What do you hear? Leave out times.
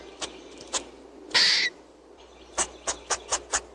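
A squirrel calling.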